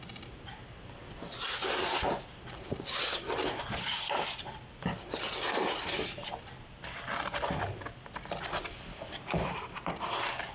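Pages of a colouring book being turned by hand: a run of paper swishes and rustles, with a few light taps of the hand on the page near the end.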